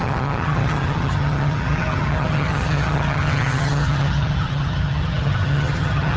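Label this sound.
ambient noise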